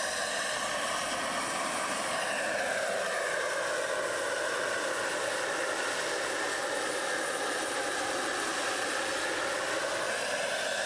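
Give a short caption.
Radio-controlled scale model Hughes 500 helicopter lifting off and flying: a steady high whine of its engine and rotors, the pitch gliding up and down several times as it manoeuvres.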